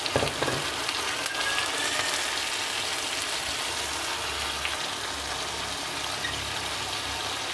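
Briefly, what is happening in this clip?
Onions, ginger-garlic paste and freshly added sliced tomatoes sizzling steadily in hot oil in a non-stick karahi.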